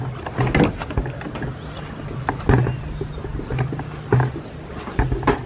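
A farm animal, likely a goat at feeding time, making low grunting calls in short spells, mixed with scattered knocks and rustling.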